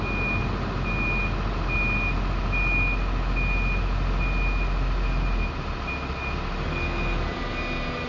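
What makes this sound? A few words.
reversing alarm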